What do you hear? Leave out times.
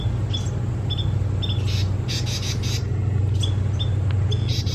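Carolina wrens calling.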